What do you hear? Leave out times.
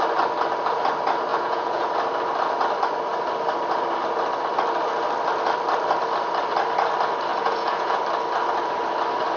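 Vertical milling machine running with its spindle whining steadily while an end mill cuts a casting as the table is fed by hand, giving an even, grainy cutting noise over the hum.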